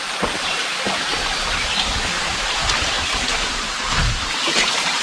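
Steady rush of a flowing woodland creek, with faint irregular ticks and crunches scattered through it.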